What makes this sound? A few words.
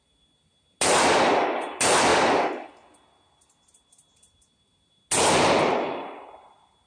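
rifle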